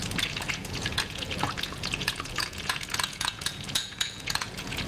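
Bread slices deep-frying in hot cooking oil in a kadai: a steady dense sizzle with many small crackles.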